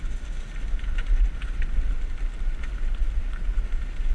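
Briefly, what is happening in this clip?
Bicycle riding over a rough earth path: a steady low rumble of wind buffeting the camera microphone, with scattered clicks and jolts from the bike bumping over the ground.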